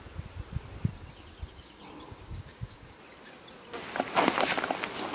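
A small bird's rapid trill of short, evenly spaced notes, heard twice over a low rumble of wind on the microphone. About four seconds in, close rustling and clicking takes over, from clothing and gear being handled near the microphone.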